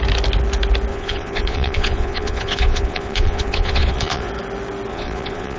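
Computer keyboard typing: a run of quick keystrokes, ending about four seconds in with one sharp, louder key press, over a steady faint hum.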